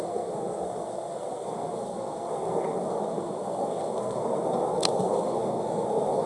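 Erupting vent of the La Palma volcano throwing up a lava fountain: a steady low rushing noise, with one sharp click about four and a half seconds in.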